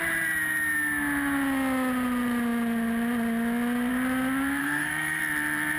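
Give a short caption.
Racing superbike engine at full race pace, recorded by a camera mounted on the bike.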